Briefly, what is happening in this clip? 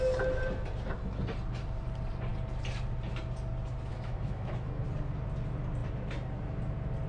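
MTR M-train electric multiple unit.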